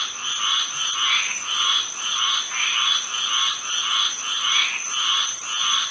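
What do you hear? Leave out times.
A chorus of many frogs calling in a dense, even run of short, rapidly repeated calls, with a steady high-pitched tone running beneath them.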